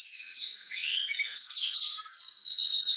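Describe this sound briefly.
Many birds chirping and whistling at once in a dense, continuous chorus of quick high chirps.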